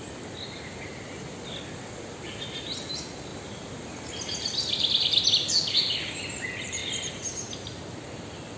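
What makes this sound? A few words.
songbird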